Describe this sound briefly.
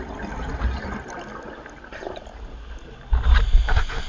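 Scuba diver breathing on a regulator.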